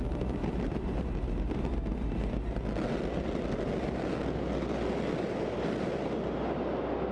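Large fireworks display heard through a GoPro's microphone: a continuous loud rumble of shells bursting, dense with crackling.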